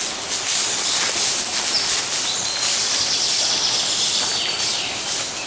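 Woodland ambience with birds chirping briefly now and then over a steady hiss of leaves, and rustling as people walk through long grass.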